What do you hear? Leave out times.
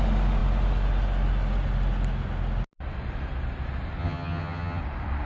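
Diesel semi-truck engines pulling tractor-trailers slowly past at close range, each climbing in pitch and dropping back as the trucks accelerate and shift through low gears, several times over.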